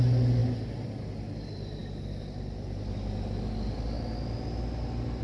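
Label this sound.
fire engine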